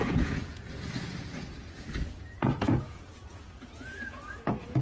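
Clothing rustling, then a handful of light knocks and clunks in two pairs as items are set down on wooden crate shelves.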